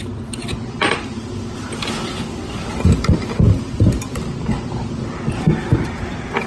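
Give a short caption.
Scattered sharp clicks and clinks of metal parts and tools being handled on a workbench while a rusty electric motor is taken apart.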